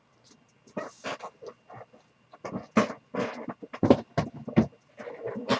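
A squeaky chair creaking in a string of short, irregular squeaks as the sitter shifts her weight. It is picked up faintly by a webcam's built-in microphone.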